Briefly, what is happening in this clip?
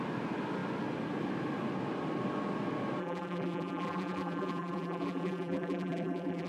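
Taipei Metro Tamsui–Xinyi Line train heard from inside the car as it runs along a station platform and pulls in. There is a steady rolling rumble with motor whines.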